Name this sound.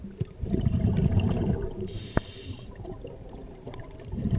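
scuba regulator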